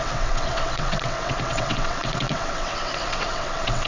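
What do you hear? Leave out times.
Red-bellied woodpecker pecking at seed on the feeder right by the microphone.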